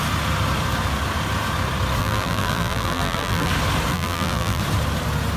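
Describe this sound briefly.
Kubota farm tractors' diesel engines running steadily under load, pulling rotary tillers through a flooded rice paddy.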